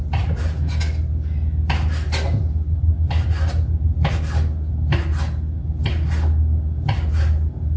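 A knife cutting strips of bacon into small pieces on a cutting board: short scraping strokes, roughly two a second, over a steady low hum.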